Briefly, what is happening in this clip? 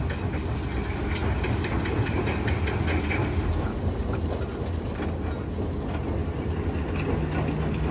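Mobile jaw and impact crushers running: a steady heavy rumble of diesel engines under a continuous rattle and clatter of rock being crushed.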